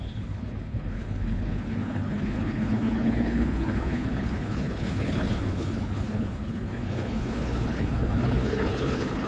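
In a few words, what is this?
vehicle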